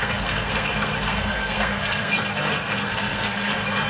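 Lathe's temporarily fitted change-gear train running under motor power on a test run. The gear teeth mesh with a steady, fine clatter over a low, even hum.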